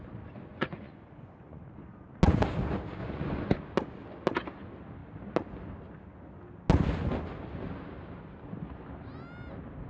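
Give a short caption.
Aerial firework shells bursting.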